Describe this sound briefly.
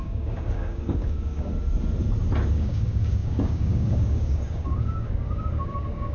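Kintetsu 5800 series electric train running on the rail, heard from inside the car.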